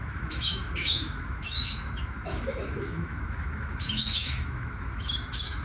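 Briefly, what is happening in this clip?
Black-winged lovebirds chirping.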